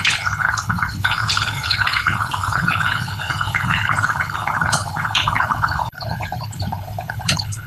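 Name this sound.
frying oil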